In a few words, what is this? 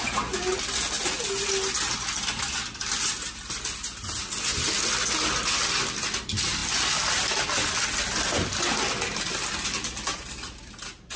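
aluminium foil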